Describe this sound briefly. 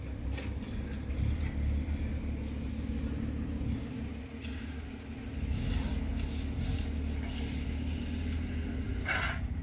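Forklift engine running steadily as the forklift drives across the lot.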